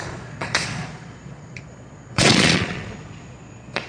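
Roman candle firing its shots: sharp pops about a quarter and three quarters of a second in, a much louder bang about two and a half seconds in that trails off over about a second, and a small pop near the end.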